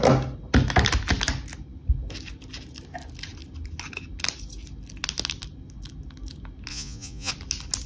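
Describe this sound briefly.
Thin plastic candy-bar wrapper crinkling and tearing as it is peeled open by hand, in many short crackles.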